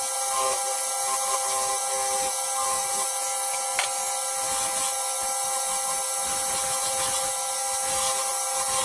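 Wood lathe running steadily, its motor giving a constant whine made of several steady tones. There is one faint click about halfway through.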